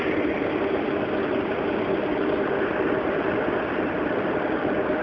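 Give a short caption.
Nanchang CJ-6 trainer's nine-cylinder radial engine running steadily in cruise flight, heard from inside the cockpit as a constant drone over propeller and wind noise.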